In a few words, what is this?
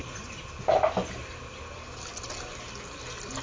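pouring water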